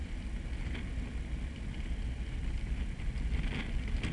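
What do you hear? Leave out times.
Unpowered soapbox cart coasting fast down an asphalt road, heard from on board: a steady low rumble of wind on the microphone and wheels on the tarmac.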